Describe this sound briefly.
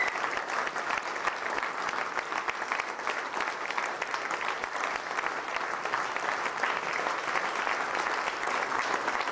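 Audience applauding steadily for about half a minute at the unveiling of a painting.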